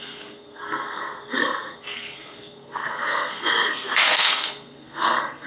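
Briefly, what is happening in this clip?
A woman breathing heavily in short, ragged breaths.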